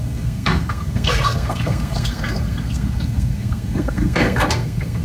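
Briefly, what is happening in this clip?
Liquid poured from a plastic bottle through a funnel into a plastic spray bottle, with a few knocks of the bottles and funnel being handled.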